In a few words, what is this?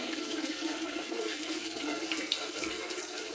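running water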